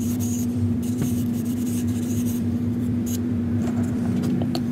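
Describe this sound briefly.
Soft rubbing and handling sounds with scattered small clicks as a rag works linseed oil into a walnut saw handle.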